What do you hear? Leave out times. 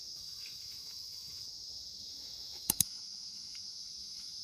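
Cicadas singing: a steady high-pitched drone.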